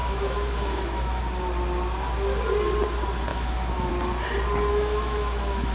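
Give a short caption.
The electric motor of a motorised zebra (combi) roller blind running as the blind lowers: a steady hum with a slightly wavering higher whine.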